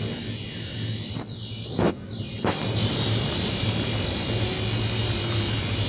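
Plastic wheels of a toy shopping cart rolling over a tiled floor, a steady low rumble, with two sharp knocks about two seconds in.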